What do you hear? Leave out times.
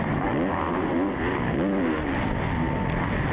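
Motocross bike's four-stroke engine revving hard and dropping back again and again as the rider shifts and works through the track, with other bikes' engines around it. Wind buffets the microphone, and now and then there are sharp ticks of thrown dirt.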